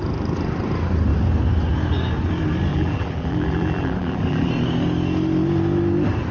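Motor vehicle engine running close by amid street noise, its pitch rising from about four seconds in and then cutting off suddenly.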